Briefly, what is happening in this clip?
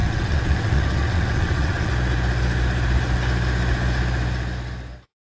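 Engine of a large wheeled construction machine idling steadily.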